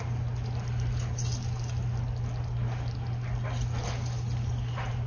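Fresh orange squeezed by hand over a pot of simmering pork, its juice dripping and spattering into the liquid in short, scattered splashes, over a steady low hum.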